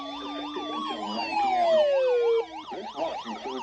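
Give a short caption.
Several NOAA weather radios sounding their alert alarms at once for a severe thunderstorm watch.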